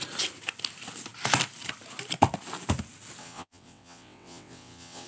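Plastic packaging crinkling and rustling as a selfie stick is unwrapped and handled, with scattered sharp clicks. The rustling is busiest for the first three seconds, then turns fainter.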